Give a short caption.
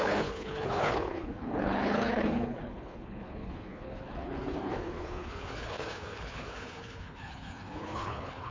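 Dodge SRT Hellcat's supercharged 6.2-litre V8 revving hard while the rear tyres spin and squeal in a smoky burnout, doing donuts.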